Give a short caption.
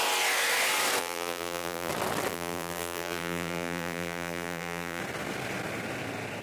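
Dodge Challenger's V8 at full throttle, climbing in pitch through the gears with two quick shifts, with wind and road rush.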